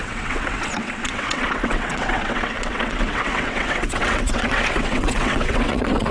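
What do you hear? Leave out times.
Mountain bike riding over a dirt and rock trail: tyres crunching over loose ground and the bike rattling with many small clicks, with wind rumbling on the microphone.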